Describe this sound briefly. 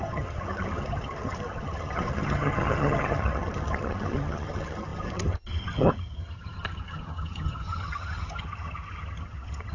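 Muffled underwater sound heard through a camera housing.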